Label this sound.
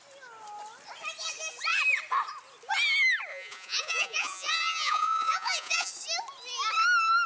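children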